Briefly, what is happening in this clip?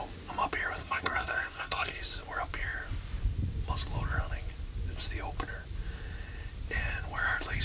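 A man speaking in a whisper throughout, over a steady low rumble.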